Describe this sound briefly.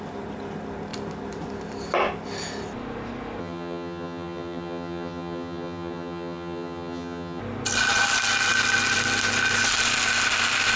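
Halved boiled baby potatoes and carrot pieces pan-frying in a stainless steel frying pan.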